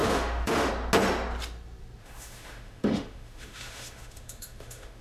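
A small mallet striking the textured spackle surface of a printing substrate, three quick blows in the first second or so and one more about three seconds in, knocking down a high spot so it will not catch in the printer.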